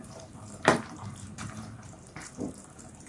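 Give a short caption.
Metal spoon stirring a pot of simmering curry chicken: faint sloshing of the sauce, with light knocks of the spoon against the pot.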